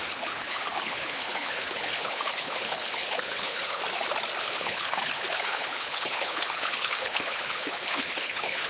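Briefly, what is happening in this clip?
Shallow mountain stream running and splashing over rocks.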